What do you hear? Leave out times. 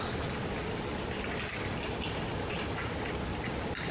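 A person eating spicy ramen noodles: quiet wet chewing and mouth sounds, with scattered short sharp clicks.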